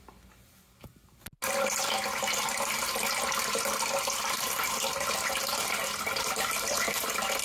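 Hot tap of a kitchen mixer running on full, water pouring through a flow-measuring cup and splashing into the sink, starting about one and a half seconds in after a click. The flow is poor: the combi boiler's hot water flow has dwindled, which the boiler maker suggested comes from a swollen O-ring in the flow regulator.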